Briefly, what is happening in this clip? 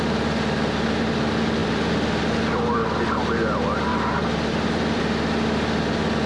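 Cessna 140's engine and propeller droning steadily in cruise flight, heard from inside the cockpit.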